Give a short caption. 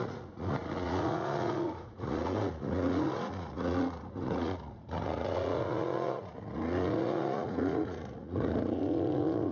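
Mud bog truck engine revving hard in repeated rising-and-falling bursts as the throttle is worked through deep mud.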